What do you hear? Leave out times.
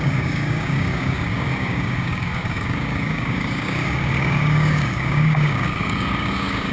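Four-wheeler (ATV) engine running under way, heard from on board, rising and falling as the throttle opens and eases off.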